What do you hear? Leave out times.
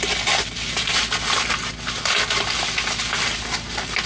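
Yellow padded paper mailer being torn open and handled: irregular crinkling, rustling and tearing of the paper.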